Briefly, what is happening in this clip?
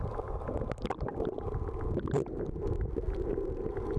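Water lapping and splashing at the surface with a few small knocks.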